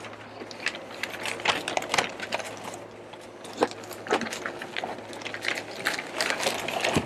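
Pink butcher paper crinkling and rustling as it is folded and rolled tightly around a smoked brisket, with many irregular small crackles.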